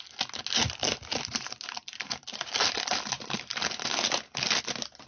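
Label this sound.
foil wrapper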